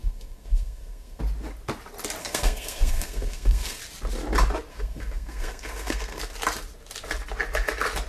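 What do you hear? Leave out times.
A cardboard Panini Chronicles baseball card hobby box being opened and emptied by hand: wrapper and foil packs crinkling and rustling, with clicks and dull bumps on the table.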